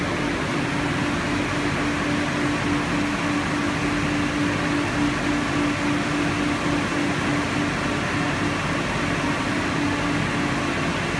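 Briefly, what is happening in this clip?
Conveyorised photo-etching and stripping machine running: a steady machine hum with one strong low tone over a haze of running noise.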